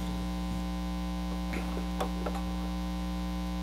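Steady electrical mains hum in the sound-reinforcement and recording chain, with a few faint ticks.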